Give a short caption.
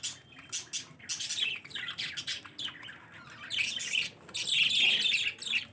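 A flock of budgerigars chattering and chirping nonstop, many birds at once, the loudness rising and falling unevenly.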